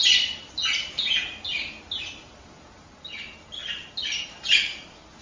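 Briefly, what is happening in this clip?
Budgerigars chattering and squawking in rapid runs of short high calls with brief pauses between runs: the courtship chatter of budgies, used to bring pairs into breeding condition.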